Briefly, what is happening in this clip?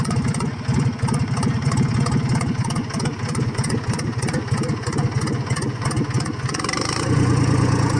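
Diesel engine of a TAFE tractor running steadily as it pushes soil with a front-mounted dozing blade.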